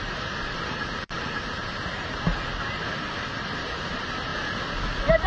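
Whitewater rapids rushing steadily around an inflatable raft, heard close up as an even wash of noise, with a momentary break in the sound about a second in.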